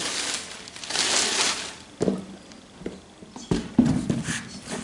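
Cardboard shoe box being handled: a sliding, rubbing noise about a second in, then a few light knocks as it is moved and set down.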